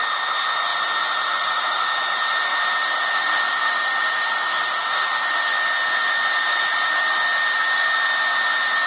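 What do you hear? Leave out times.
Handheld hair dryer running on high: a steady high whine over the rush of air.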